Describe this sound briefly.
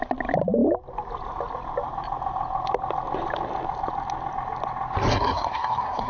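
Water splashing and sloshing around a camera held at the sea surface.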